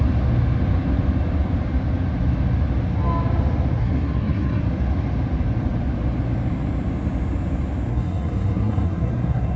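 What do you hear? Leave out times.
Diesel freight locomotives rumbling through a level crossing.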